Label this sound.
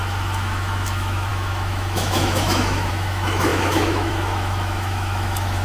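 sewing machine motor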